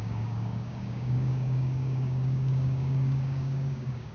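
A loud, low rumble with a steady hum in it that swells about a second in, rises slightly in pitch, and dies away near the end.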